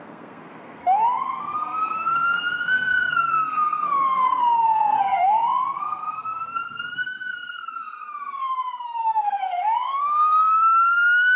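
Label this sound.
siren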